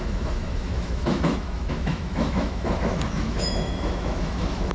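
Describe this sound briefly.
Keio Sagamihara Line electric train running, heard from inside the carriage.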